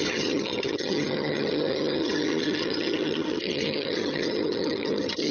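Beaten egg sizzling in a stainless frying pan on an induction hob, with a metal spatula scraping and tapping the pan now and then as the omelette is rolled.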